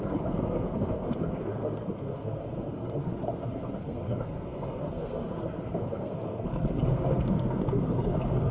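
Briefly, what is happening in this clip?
Underwater ambient noise.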